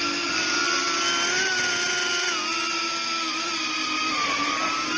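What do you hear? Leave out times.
A 135 mm FPV drone's brushless motors whining in flight, heard from the drone's own camera, their pitch wavering with the throttle.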